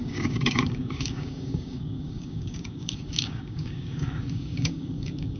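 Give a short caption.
Light clicks and small metal rattles from the outlet's screws and hardware being handled, over a steady low rumble.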